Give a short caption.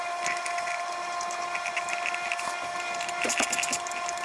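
Rubbing, scraping and small knocks of gloved hands and a rag working on a metal fuel oil filter canister, over a steady hum with a clear tone.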